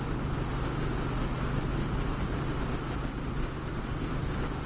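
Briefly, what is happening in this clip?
Motorcycle engine running steadily at highway cruising speed, with wind and road noise mixed over it.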